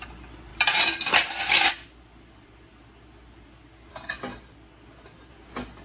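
Dishes clattering for about a second, then a couple of lighter clinks and a single knock as a plate is laid over a steel saucepan as a lid.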